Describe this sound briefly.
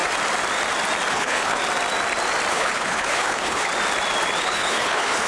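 Arena crowd applauding steadily after a boxing bout.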